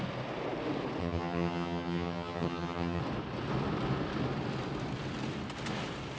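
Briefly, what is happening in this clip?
Heavy rain drumming on a car's roof and windows, heard from inside the cabin as a steady, dense patter with a low rumble.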